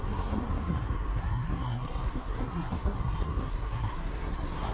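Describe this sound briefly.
Steady road noise of a moving car, a low rumble of tyres and engine with wind hiss, heard from inside the car.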